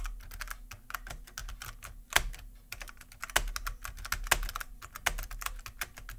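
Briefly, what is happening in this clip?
Continuous fast typing on the Apple IIc computer's built-in mechanical keyboard: a dense stream of key clicks and keycap clacks with only brief pauses.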